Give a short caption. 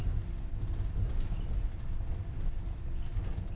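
Volvo Wright Eclipse Gemini double-decker bus under way, heard from the upper deck: a steady low engine and road rumble with tyre hiss from the wet road.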